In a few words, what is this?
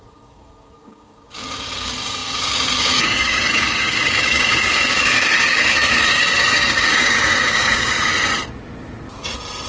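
wood lathe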